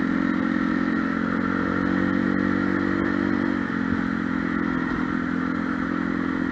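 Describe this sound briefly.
Lexmoto Milano scooter's small engine running under the rider.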